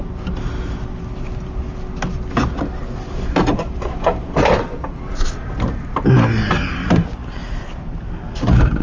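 Irregular knocks, clunks and scrapes of hand work on the radiator support and cooling fan assembly in a Ford Transit van's engine bay, as a large socket is wedged in to prop the assembly on a tilt. The loudest clunks come about halfway through and near the end.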